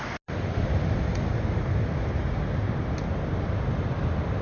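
A rocky creek babbling briefly, cut off after a moment, then the steady rush and deep rumble of ocean surf breaking on a beach, with a few faint clicks.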